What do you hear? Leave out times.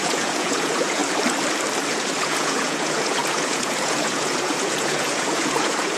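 Steady rushing of shallow running water.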